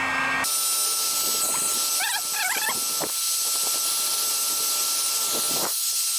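Handheld heat gun blowing steadily with an airy hiss and a thin whine, heating a piece of PVC pipe until it softens. A short warbling squeak sounds about two seconds in, and a few light knocks come later.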